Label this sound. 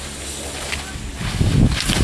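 skis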